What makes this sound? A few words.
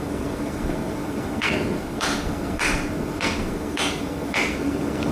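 massage slaps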